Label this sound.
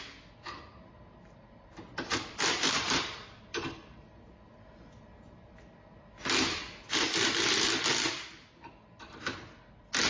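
impact wrench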